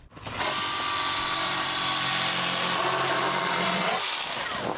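Electric fillet knife running, its motor and blades buzzing steadily as it cuts through a fish fillet. It starts about half a second in and keeps going at an even level.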